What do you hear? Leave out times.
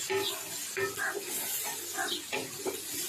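Wooden spatula stirring and scraping fried onions and ginger-garlic paste around a metal pot while the oil sizzles, the paste frying to cook off its raw taste. A few sharp knocks of the spatula against the pot.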